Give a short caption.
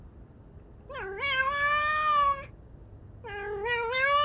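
A domestic cat meowing repeatedly.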